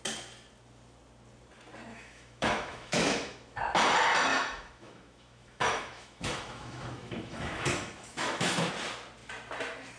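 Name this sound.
kitchen utensils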